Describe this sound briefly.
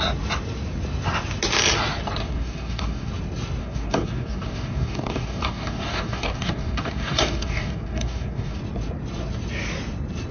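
Metal hand tools and the sewing machine's thread-trimmer knife parts clinking on a workbench while the knife's screw is tightened with a hex key.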